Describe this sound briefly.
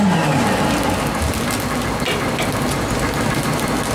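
Food sizzling on a hot flat-top griddle.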